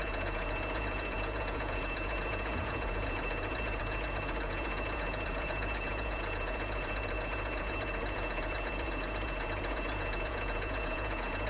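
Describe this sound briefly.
Elmo film projector running: a steady mechanical clatter from its film-advance mechanism over a constant motor hum.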